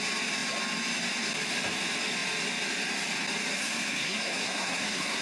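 Steady running noise of coin-operated laundry machines: a loud, even rush with a faint hum through it.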